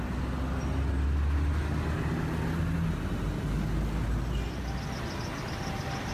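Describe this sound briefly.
Busy street traffic.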